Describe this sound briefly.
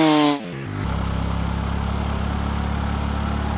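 Chainsaw cutting into a log, the engine revving with a wavering pitch.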